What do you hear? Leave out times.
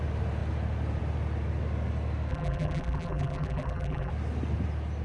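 A canal barge's diesel engine drones low and steady, under the rushing wash of its wake on the water, slowly fading as it moves away.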